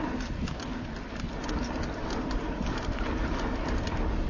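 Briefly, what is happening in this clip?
Polygon Siskiu mountain bike riding down a dirt singletrack: tyres rolling on dirt with a rumble, and rattling clicks and knocks from the bike over bumps.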